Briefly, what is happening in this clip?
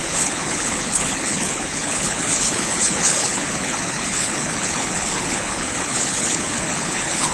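Steady rushing of a shallow rocky stream.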